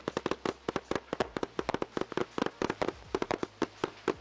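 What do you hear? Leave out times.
Wavelength 148-shot compound cake (two 74-shot barrage finales) firing.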